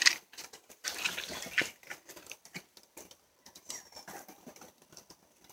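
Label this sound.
fire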